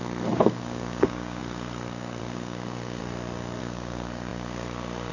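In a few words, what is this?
hum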